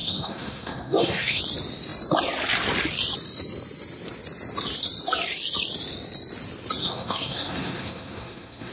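Rainwater running down an earth swale channel, a steady hiss, with a couple of sharp knocks early on.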